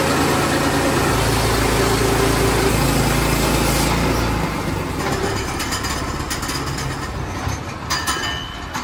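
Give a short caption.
Woodland Mills HM122 portable bandsaw mill's gas engine running steadily while the band blade saws through a black spruce log.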